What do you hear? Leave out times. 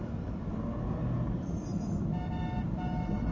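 Road traffic rumbling steadily, with vehicle horns honking several times.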